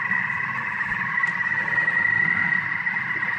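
Thermomix TM6 food processor running at low speed while heating at 120 °C: a steady machine whine over a low hum.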